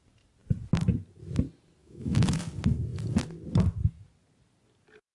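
Handling noise: a few dull thumps and knocks, then about two seconds of rustling with more knocks in it, cutting off to dead silence near the end.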